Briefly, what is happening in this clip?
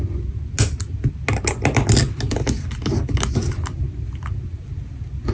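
Irregular small metal clicks and ticks as a precision screwdriver turns and seats the handle screws on a Zero Tolerance ZT0562 folding knife.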